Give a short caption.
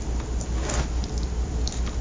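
Scattered small clicks and taps of plastic and metal parts being handled while a DVD player is taken apart.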